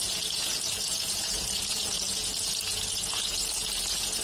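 Small battered fish deep-frying in hot oil in a metal wok: a steady sizzle with dense fine crackling.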